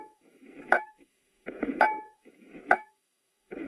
Sarajevo, Old town, Clockwork tower - Heartbeats of Sarajevo
Just being inside the clockwork tower in order to record the sound of the clockwork mechanism was a big honor for me. I recorded the sound with my TASCAM DR 1 and I used contact microphone.